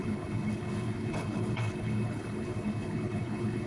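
Two sharp clinks of cookware, about one and a half and two seconds in, the second louder, as a glass lid is brought to cover a simmering frying pan, over a steady low hum.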